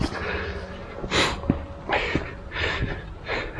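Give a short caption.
A man breathing hard in irregular breaths as he walks, with a few short knocks.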